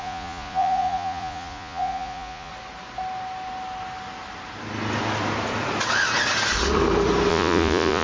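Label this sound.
SUV exhaust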